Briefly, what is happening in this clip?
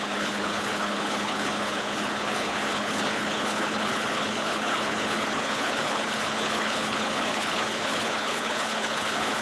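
Mitsubishi Lancer Evolution III's turbocharged four-cylinder engine pulling hard, heard from inside the cabin.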